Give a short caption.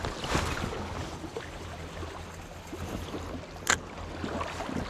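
Small sea waves washing and lapping against a rocky shoreline, over a steady low hum, with a few sharp clicks.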